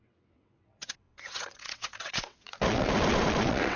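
Audio of a phone-recorded clip cuts in about a second in as crackling noise, then turns very loud and heavily distorted just before three seconds in, as though the phone's microphone is overloaded.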